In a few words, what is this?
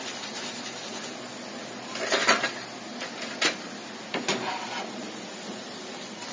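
spoon and pan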